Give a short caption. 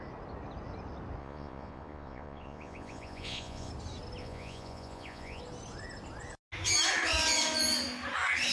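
Many quick, high, rising chirps from small birds over a steady background hiss.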